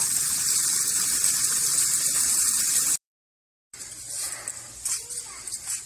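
Steady rush of running water. It cuts off suddenly about two and a half seconds in, and after that the sound is quieter, with a child's faint voice near the end.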